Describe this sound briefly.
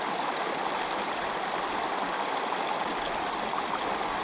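Shallow stream water running over rocks: a steady, even rush that does not change.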